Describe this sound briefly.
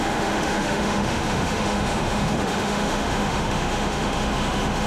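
Diesel engine of an M936A2 5-ton military wrecker idling steadily, running on a freshly fitted muffler.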